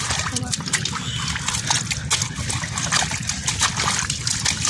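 A short-handled hoe chopping and dragging through wet mud, making irregular wet squelches, sucks and clicks.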